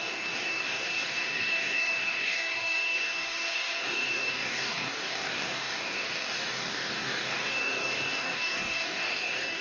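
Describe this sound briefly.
Electric hand mixer switched on and running at a steady speed, its twin beaters whisking vanilla instant pudding mix into milk in a large bowl, with a steady high motor whine.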